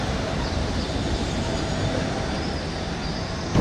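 Steady low rumble of city traffic, with a vehicle passing close by and a short, loud low thump near the end.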